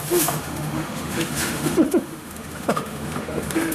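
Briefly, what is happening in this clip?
Cubed tofu and liquid being poured from a frying pan into a pot of water, splashing and sloshing.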